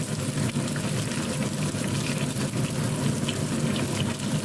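Cornstarch-coated chicken pieces deep-frying in hot oil in a pan, a steady sizzle full of small crackles and pops; the chicken is cooked through.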